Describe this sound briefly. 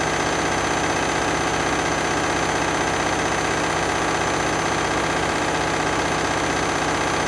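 Candy front-loading washing machine spinning at a steady speed: an even motor whine over a drum hum, holding the same pitch and level throughout.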